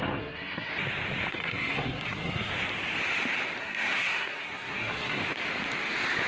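Storm waves surging and breaking against wooden stilt houses in a flooded village, with strong wind buffeting the microphone. The sound cuts out for an instant near the end.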